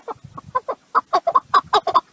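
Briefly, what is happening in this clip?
Alectoris partridge calling with fast, repeated clucking notes. A few separate notes come first.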